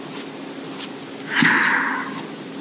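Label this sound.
pen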